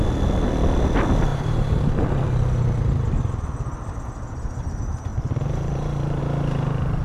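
Motorcycle engine running while under way, heard from the rider's seat. The engine note falls away about three and a half seconds in, then holds steady again for a couple of seconds.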